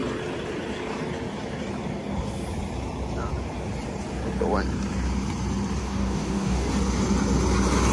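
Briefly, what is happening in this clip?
Highway traffic beside a heavy diesel truck: a low engine running steadily underneath.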